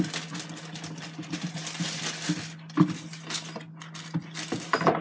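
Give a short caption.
Clear plastic packaging bag crinkling and rustling as a fabric dog treat pouch is pulled out of it and handled, with scattered light clicks and taps.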